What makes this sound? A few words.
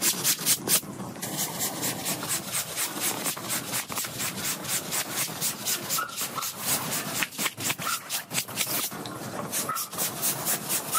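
scrub brush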